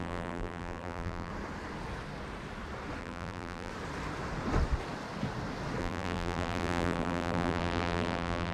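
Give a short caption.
Surf washing against jetty rocks, with wind buffeting the microphone.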